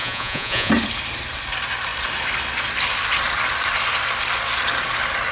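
Puris of semolina and whole-wheat dough deep-frying in hot oil, a steady high-pitched sizzle, with one brief louder sound about a second in.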